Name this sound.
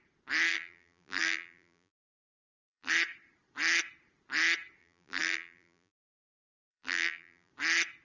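duck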